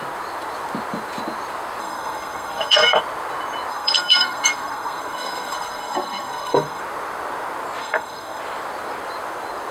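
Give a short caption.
Parts of a hand-forged steel clamp, flat drilled bars, a square block and a pin, clinking against each other and knocking on a wooden bench as the clamp is taken apart and laid out.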